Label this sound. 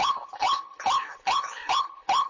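waterhen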